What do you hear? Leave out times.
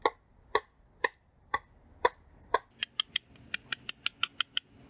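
Hatchet chopping into a wooden pole to cut a notch.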